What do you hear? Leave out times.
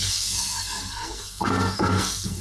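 Butter and oil sizzling in a hot frying pan as starch goes in.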